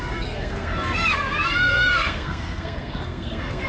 Praça da Jaqueira - Jaqueira, Recife - PE, Brasil - Playground